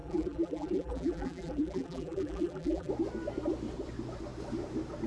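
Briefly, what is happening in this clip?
Aquarium water bubbling and gurgling steadily in a dense, even patter, over a constant low hum from the tank's pump.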